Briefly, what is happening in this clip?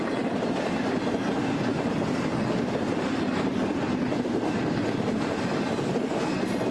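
Double-stack intermodal freight train's loaded well cars rolling past: a steady rumble of steel wheels on rail with repeated clickety-clack of the wheels.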